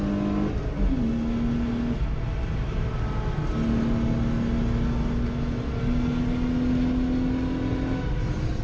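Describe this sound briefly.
BMW 323ti's 2.5-litre straight-six engine heard from inside the cabin, pulling hard under full throttle with several gear changes where the pitch steps sharply. It holds a long steady note.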